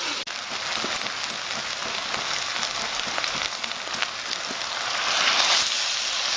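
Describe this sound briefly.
Spice paste sizzling as it is stir-fried in an aluminium wok, the metal spatula scraping the pan.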